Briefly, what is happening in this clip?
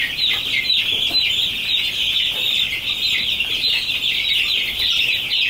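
A flock of week-old broiler chicks peeping continuously, many high chirps overlapping. The chicks are wet and feeling cold.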